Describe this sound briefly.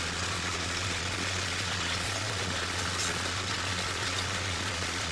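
Eicher 380 tractor's diesel engine running steadily as it drives along a road, a low drone heard from the seat.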